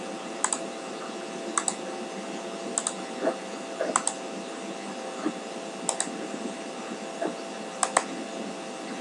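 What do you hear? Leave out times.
Computer mouse buttons clicking.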